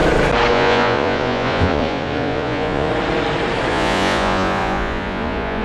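ADAC rescue helicopter, a Eurocopter EC135, flying away as it climbs. Its steady rotor and turbine noise grows slightly fainter after about two seconds.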